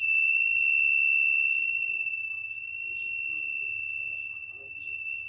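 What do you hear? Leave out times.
Tingsha cymbals ringing out after a single strike: one clear high tone that slowly fades away.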